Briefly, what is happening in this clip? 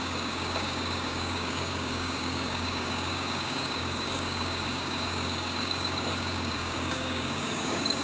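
Case 770 EX backhoe loader's diesel engine running steadily.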